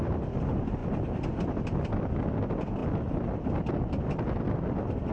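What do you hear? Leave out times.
Narrow-gauge railway carriage running along the track: a steady low rumble with wind buffeting the microphone held at the open window. Scattered sharp clicks and rattles come through it at irregular intervals.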